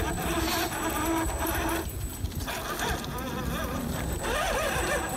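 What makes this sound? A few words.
RC car motor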